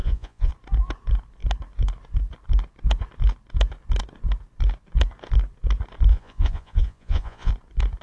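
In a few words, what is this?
footsteps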